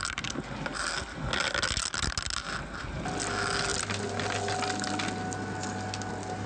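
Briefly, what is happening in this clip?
A Shark Lift-Away vacuum's crevice tool sucks across carpet, with quick clicks and rattles of debris being pulled up the wand.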